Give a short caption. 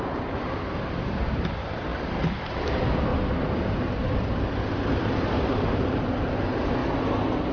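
Steady city street traffic and road noise with a heavy low rumble, heard from a camera moving along the road.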